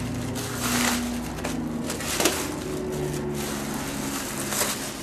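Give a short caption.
Plastic bag wrap crinkling and rustling as it is pulled off a flat-screen TV panel, with a few sharper crackles.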